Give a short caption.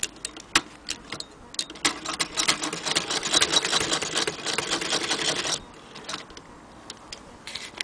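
Antique Frister & Rossmann hand-crank sewing machine stitching leather.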